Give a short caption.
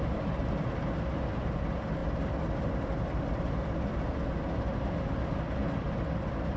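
British Rail Class 08 diesel-electric shunter, its English Electric six-cylinder diesel idling steadily while the locomotive stands.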